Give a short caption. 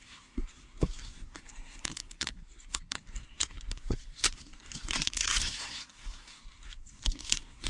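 Green corn leaves crackling, crinkling and tearing as a pulled corn whorl is picked apart by hand, with scattered sharp snaps.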